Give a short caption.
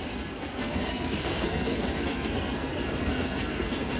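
A Lake Superior & Ishpeming ore train's hopper cars rolling past, steel wheels running over the rails in a steady, loud clatter.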